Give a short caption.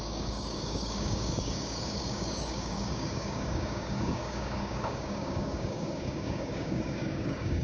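Steady road and wind noise from a moving bicycle: tyres running on asphalt and wind on the microphone, with a few faint clicks.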